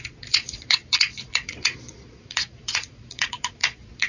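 Repeated small plastic clicks of a handheld remote's button being pressed over and over, irregularly and sometimes in quick pairs; the remote is not responding, which she puts down to a dying battery.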